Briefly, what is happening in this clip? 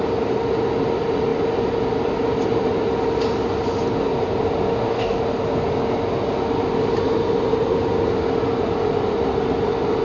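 Small electric motor running steadily: a constant hum over a noisy hiss, unchanged throughout.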